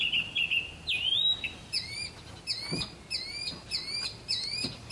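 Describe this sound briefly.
Songbirds singing, a run of quick repeated chirps and trills one phrase after another, with a few low thuds from work on the boat mixed in.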